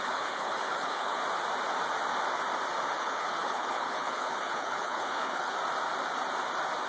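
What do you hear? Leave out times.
Heavy hail and rain pelting down on pavement and parked cars: a loud, steady hiss with no letup.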